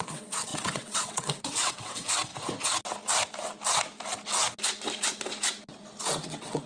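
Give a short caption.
Strips of fish cake stir-fried in a frying pan.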